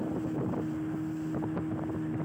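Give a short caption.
Small motorboat's engine running with a steady drone as the boat cruises, with wind and water rushing past.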